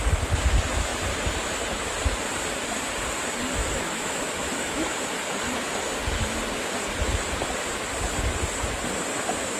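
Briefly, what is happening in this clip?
Mountain stream water running and splashing down bare rock slabs into a pool, a steady rush.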